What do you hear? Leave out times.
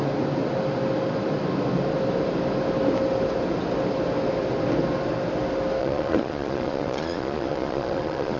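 Automatic car wash air-dryer blowers running, a steady rushing noise with a constant hum, heard from inside the car as it rolls out of the tunnel.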